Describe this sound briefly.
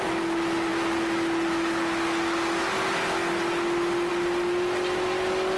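Car interior at highway speed: steady road and wind noise with a strong engine drone that rises slightly in pitch as the car gains speed.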